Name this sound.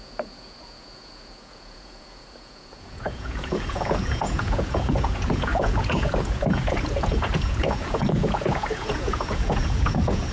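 boat hull water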